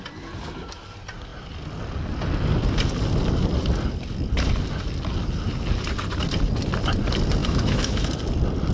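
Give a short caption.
Downhill mountain bike riding a dirt forest trail, heard from a camera on the rider: wind buffeting the microphone and tyres rolling over dirt, with sharp clicks and rattles from the bike over bumps.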